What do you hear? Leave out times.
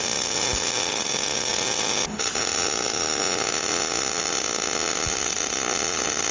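Wire-feed (MIG) welding arc crackling steadily as a bead is laid along the steel truss of a Dana 60 axle.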